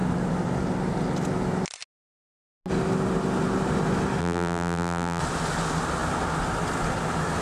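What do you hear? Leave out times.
Car engine and road noise heard from inside a moving vehicle.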